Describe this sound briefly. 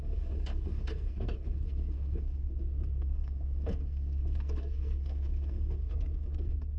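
Steady low rumble of a Jeep's engine and tyres heard inside the cabin while driving, with scattered short clicks and rattles over it.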